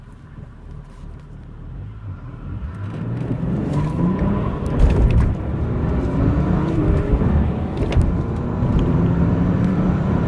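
BMW E46 straight-six engine running low, then accelerating hard from a standstill about two and a half seconds in. The engine note climbs and grows louder in each gear and drops back at the gear changes, then cuts off suddenly near the end.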